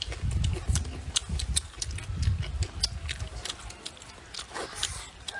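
Close-up chewing and lip-smacking of someone eating, with wet clicks and soft thumps about twice a second. About five and a half seconds in, a steady whistle-like tone starts and holds.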